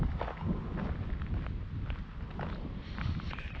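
Footsteps on bare dirt ground, a few soft irregular steps, over a steady low rumble of wind on the microphone.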